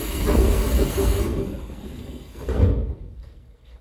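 Sliding passenger doors of a JR Kyushu 811 series electric train car working at a station stop, with a rush of air that fades and a thud about three seconds in.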